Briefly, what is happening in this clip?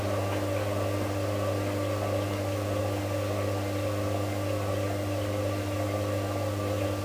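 Hotpoint WM63 washing machine running its spin-rinse: a steady motor and pump hum with several steady tones.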